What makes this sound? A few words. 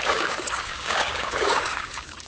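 water splashing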